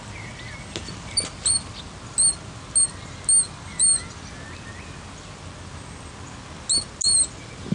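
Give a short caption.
Bank vole giving a string of short, sharp, high-pitched distress squeaks, in clusters with pauses between, as it is caught and batted about by a cat.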